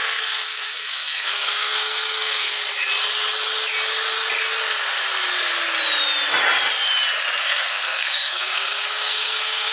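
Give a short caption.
Hand-held electric angle grinder running and grinding on a painted steel drawbar piece: a steady motor whine over a harsh grinding rasp.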